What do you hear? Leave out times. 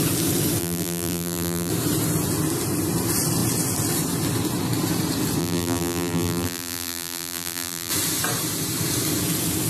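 Beef steak sizzling steadily on a hot teppanyaki iron griddle as it is sliced.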